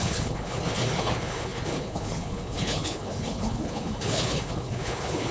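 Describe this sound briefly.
Steady restaurant room noise with a few light clinks of cutlery and dishes.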